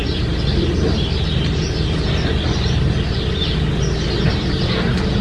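Small birds chirping and twittering in the background over a steady low rumble of background noise.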